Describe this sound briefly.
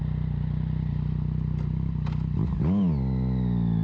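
Yamaha XSR900's three-cylinder engine through an Arrow aftermarket exhaust.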